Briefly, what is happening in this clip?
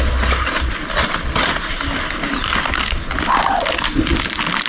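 Banana leaves rustling and crinkling with many short crackles as they are folded and tucked over matooke in a pot to cover it for steaming.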